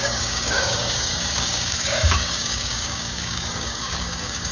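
Takoyaki batter sizzling steadily in the hot holes of a takoyaki pan, with one faint tap about halfway through.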